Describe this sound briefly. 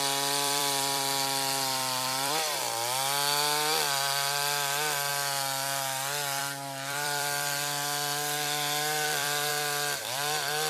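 Two-stroke petrol chainsaw cutting through a thick tree trunk at full throttle, its engine note dipping briefly several times as the chain bogs down in the wood.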